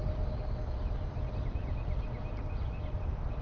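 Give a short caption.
Steady wind rumble on a small hat-mounted camera microphone.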